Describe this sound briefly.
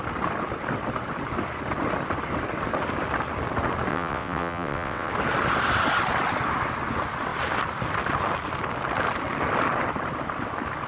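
Wind rushing over the microphone of a phone on a moving motorcycle, a steady buffeting with two stronger gusts, the engine and tyre noise buried underneath.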